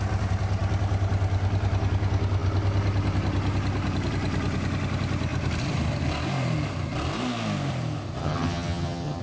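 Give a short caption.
Honda NT700V Deauville's 680 cc V-twin engine idling steadily.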